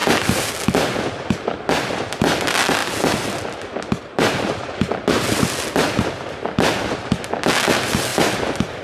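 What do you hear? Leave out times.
An 80-shot, 1-inch consumer firework cake firing in a rapid, continuous barrage.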